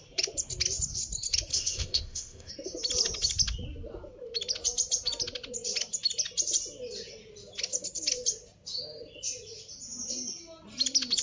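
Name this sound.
songbird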